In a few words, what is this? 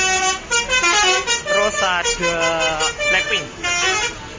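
bus horn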